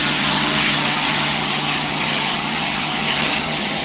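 A machine running steadily: an even engine-like hum under a constant hiss, with no change in pace.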